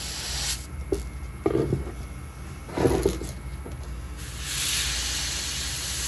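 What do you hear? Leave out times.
Airbrush spraying paint: the compressed-air hiss from the nozzle runs in long passes, stopping and restarting several times with short pauses between.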